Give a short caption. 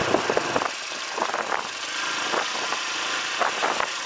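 Trail motorcycle ridden along a bumpy dirt track, its engine revving up and down.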